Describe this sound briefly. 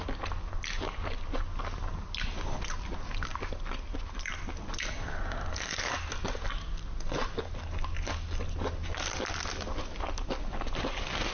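Crunchy hard taco shell being bitten and chewed close to a lapel mic, with many sharp, irregular crunches, along with some crinkling of the paper wrapper.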